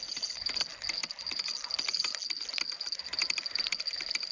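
Spinning reel being cranked against a hooked fish, giving a fast run of small clicks from the reel. A steady high insect drone goes on underneath.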